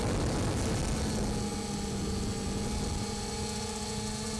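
Multirotor drone's electric motors and propellers in flight: a rushing noise at first that settles, about a second in, into a steady hum of several held tones.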